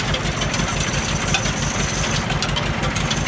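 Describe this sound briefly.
Motor-driven wood lathe running steadily, with a fast, even machine rhythm, while a hand chisel cuts into the spinning wooden rolling-pin blank.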